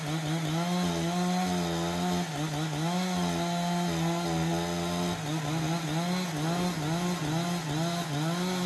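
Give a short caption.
A power saw runs continuously as it cuts wood, its pitch wavering up and down under the load.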